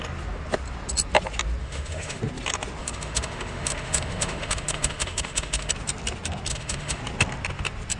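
Quick, slightly uneven metallic clicking, several times a second and thicker from about two and a half seconds in: a ratchet wrench and socket working a bolt on a metal bracket.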